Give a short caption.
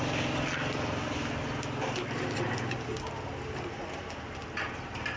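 Metal tongs knocking and scraping lumps of burning charcoal in the firebox of a charcoal oven, with sharp clinks scattered through.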